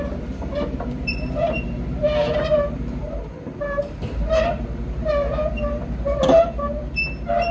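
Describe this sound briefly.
Sumitomo SP-110 crawler pile driver's diesel engine running steadily, with many short pitched tones sounding over it, some bending in pitch.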